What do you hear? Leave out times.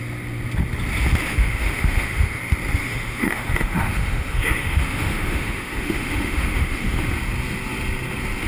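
Center-console fishing boat running at speed through chop: a steady wash of engine, wind and rushing water, with frequent thuds as the hull hits the waves.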